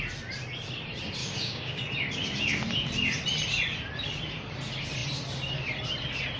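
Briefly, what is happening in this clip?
Many small birds chirping continuously, a dense chorus of quick, repeated falling chirps, over a low steady hum.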